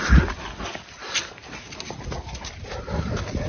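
Dogs moving over grass close by: faint rustling with a couple of soft thumps early on and one short tick about a second in.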